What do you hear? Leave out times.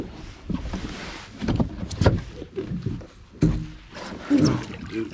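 Irregular thumps and knocks on a plastic pedal kayak's hull, with splashing water, as a large carp thrashes alongside the boat.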